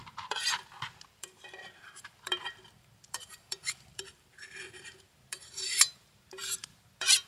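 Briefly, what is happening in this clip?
A utensil scraping and stirring food in a cooking pan.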